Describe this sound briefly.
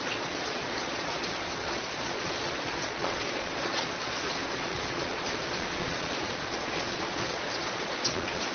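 Steady rain falling on the leaves of a shrub: an even hiss dotted with many small drop ticks.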